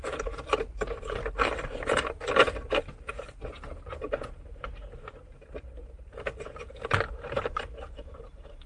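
Hands working plastic dash trim and loose wiring: rubbing and scraping with a run of small clicks and knocks as cables and plugs are pushed in behind a car head unit. There is a sharper knock about six and a half seconds in.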